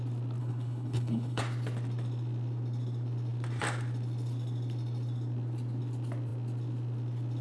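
Handling noises of floral tape being wrapped around a paper leaf's wire stem: two brief sharp clicks, about one and a half and three and a half seconds in, over a steady low hum.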